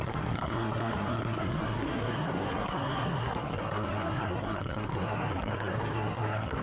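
Motorcycle running steadily at cruising speed, its engine hum under loud, even road and wind noise on the microphone.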